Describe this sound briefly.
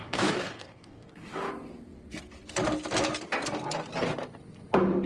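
Scrap metal pieces clanking and knocking as they are pulled out of a pile and handled.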